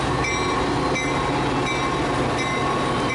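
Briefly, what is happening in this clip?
Metra diesel commuter locomotive and its bi-level gallery coaches passing close by at speed.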